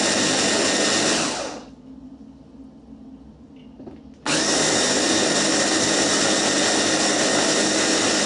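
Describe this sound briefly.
Electric hand blender with a chopper bowl attachment running steadily as it blends a paste.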